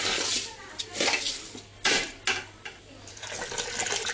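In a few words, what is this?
stirring pot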